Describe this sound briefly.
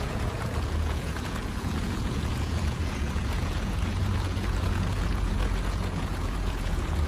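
Steady rain falling on wet stone paving, an even hiss of water.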